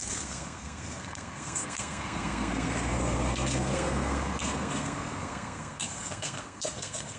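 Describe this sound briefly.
Plastic treat ball knocked and rolled along the ground by a Siberian husky, giving scattered sharp clicks and knocks.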